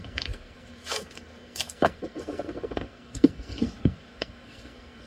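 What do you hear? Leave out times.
Blue painter's tape being pulled, torn and pressed down by hand over the blocking on a pistol, with scattered clicks and taps of the gun and blocking being handled. A couple of short crackly stretches of tape coming off the roll.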